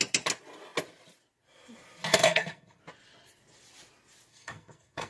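Metal clinks and knocks as pumpkin puree is emptied from a tin can into the soup pot: a quick run of taps at the start, a louder clank about two seconds in, and a few more taps near the end.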